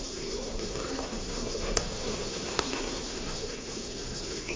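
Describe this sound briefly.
Tap water running into a washbasin as hands are washed, a low steady wash of sound in a small tiled room.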